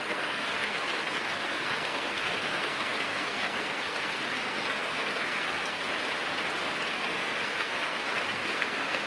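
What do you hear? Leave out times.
Steady rain falling and splashing into standing water on a flooded yard, an even hiss that does not let up.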